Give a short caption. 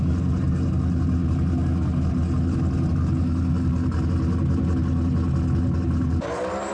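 Turbocharged V8 of a drag-race Chevy Nova idling steadily.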